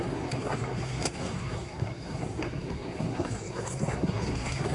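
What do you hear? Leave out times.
Steady running noise of a small fishing boat at sea, with a few sharp knocks.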